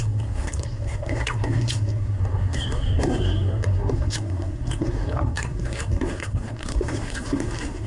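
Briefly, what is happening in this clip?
Close-miked eating by hand: fingers scraping rice and curry up off a steel plate, and wet chewing and mouth sounds, with many small clicks and smacks.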